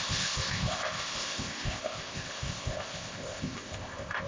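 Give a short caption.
Wooden spatula stirring and scraping fresh curd into frying masala in a nonstick pan, with the mix sizzling steadily.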